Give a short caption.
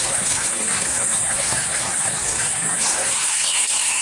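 Steady rush of a creek running, with a few light clicks and knocks from a portable gas camping stove being assembled.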